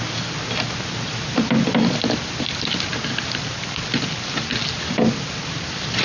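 Hands kneading and shaping raw ground meat into a meatloaf on a plate: faint, irregular soft squishes and pats, a few short ones every second or so.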